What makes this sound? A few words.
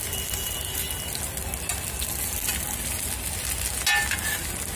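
frying food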